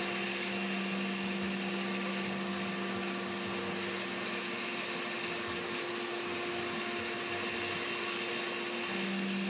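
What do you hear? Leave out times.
CNC milling machine running a cut with coolant spraying from the coolant ring. A steady motor whine sits over a constant hiss, and a lower hum cuts out and returns a few times.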